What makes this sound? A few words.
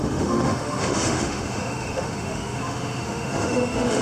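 wind noise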